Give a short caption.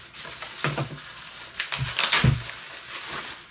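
Plastic bag crinkling as it is cut with a utility knife and pulled open around a refractory firebrick, in several rustling bursts with a few dull knocks.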